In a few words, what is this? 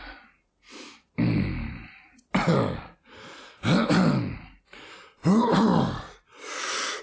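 cough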